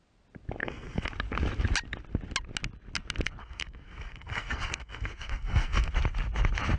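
A paraglider pilot's launch run: hurried footsteps and knocking gear on stony ground over wind rushing on the microphone, starting abruptly about a second in.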